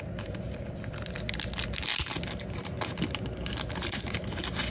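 Thin clear plastic bag rustling and crackling as it is handled and opened to get a game card out. The loudest crackles come about two seconds in and again about four seconds in.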